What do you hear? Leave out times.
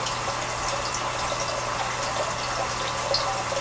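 Aquarium water trickling and bubbling steadily, with tiny scattered drips and bubble pops, over a steady low hum from the tank's equipment.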